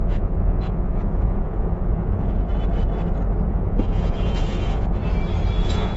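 Steady low background rumble with a few faint clicks, and some faint high-pitched sounds in the last two seconds.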